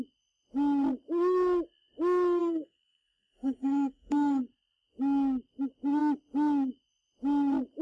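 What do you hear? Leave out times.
A series of short, loud owl hoots, most in quick pairs, over a faint steady high tone.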